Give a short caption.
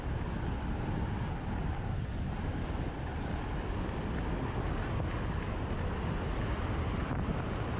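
Wind buffeting the microphone of a camera carried by a skier going downhill, over the hiss and scrape of skis on packed snow.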